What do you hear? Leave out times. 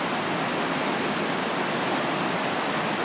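Rushing whitewater of the Niagara River rapids below the gorge trail, a steady, unbroken wash of water noise.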